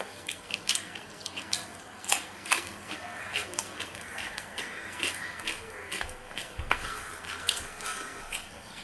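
Close-miked eating sounds of a meal eaten by hand: many small wet clicks and squishes as fingers mix rice with fish curry on a steel plate, along with chewing. A louder low thump about six and a half seconds in.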